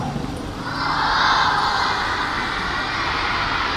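Congregation of many voices reciting a prayer together, blending into an indistinct murmur that swells about a second in.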